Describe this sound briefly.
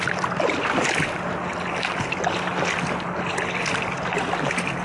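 Paddle strokes splashing and dripping beside an inflatable kayak, with wind on the microphone.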